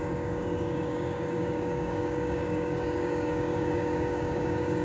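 Steady electrical hum: one constant tone with its overtones, holding level with no other sound standing out.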